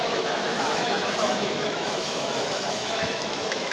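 Steady crowd chatter: many people talking at once.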